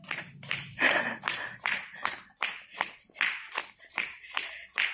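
Brisk footsteps on asphalt: sharp, even slaps about two and a half a second, with a short rustle about a second in.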